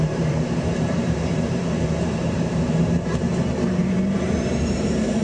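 Airliner jet engines spooling up to takeoff power at the start of the takeoff roll, heard from inside the cabin: a loud, steady hum under a high whine that rises in pitch near the end.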